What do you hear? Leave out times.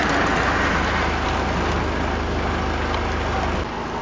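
Road noise of passing motor vehicles.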